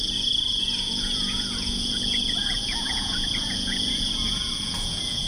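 Insect chorus: a steady shrill drone that swells about every two seconds, with scattered bird chirps through the middle.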